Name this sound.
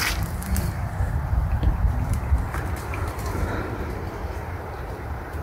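footsteps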